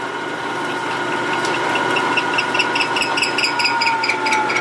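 Vertical milling machine running with a long drill bit in its spindle: a steady whine, joined about one and a half seconds in by a light, rapid, even ticking.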